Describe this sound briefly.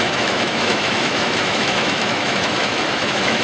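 Steady rain drumming on a surface: a dense, even patter of drops.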